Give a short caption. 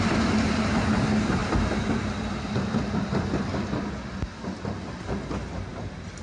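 Electric tram passing by, its wheels clicking over the rails under a steady motor hum.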